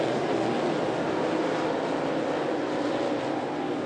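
Several dirt limited late model race cars running together at speed through the turns, their engine noise blending into one steady roar.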